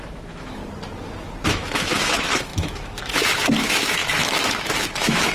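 Thin clear plastic bag of small toy parts crinkling as it is handled, starting about one and a half seconds in, with a few sharp clicks among the crinkling.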